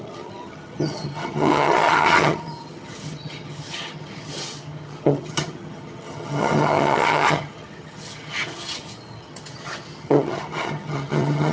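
Small hand tool scraped along the edge of the wood trim, trimming it: two long, loud rasping strokes about one and a half and six and a half seconds in, with weaker strokes between. A couple of sharp knocks as the tool touches down on the wood.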